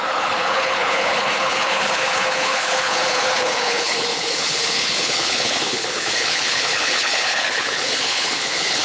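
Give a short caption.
Freight train of container wagons passing at speed, its wheels clattering over the rail joints in a steady rhythm.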